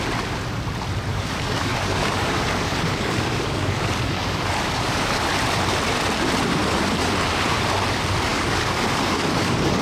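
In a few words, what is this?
wind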